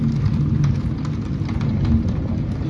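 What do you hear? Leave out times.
Heavy rain pouring steadily onto pavement.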